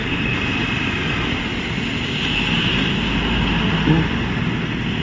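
Motorcycle riding noise at a steady pace on a wet city road: engine, wind on the microphone and tyre noise, with no big changes.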